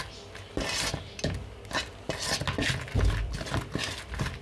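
A hand squishing and mixing a thick, wet spice-and-yogurt marinade in an aluminium bowl: irregular soft squelches and light taps against the bowl, with a low bump about three seconds in.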